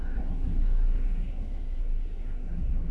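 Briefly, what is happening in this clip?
2018 Ford Ranger pickup driving slowly, its engine and road noise heard from inside the cabin as a steady low rumble.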